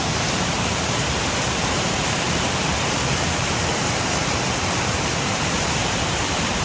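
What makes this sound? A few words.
rain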